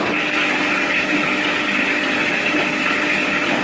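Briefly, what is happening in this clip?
Steady mechanical hum through the whole stretch.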